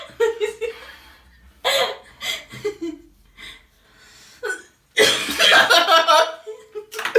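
Laughter in short bursts, with a longer, louder fit of laughing about four and a half seconds in.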